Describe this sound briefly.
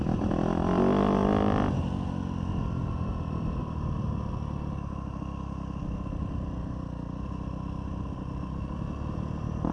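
2024 Yamaha YZ250F dirt bike's single-cylinder four-stroke engine running under a riding load.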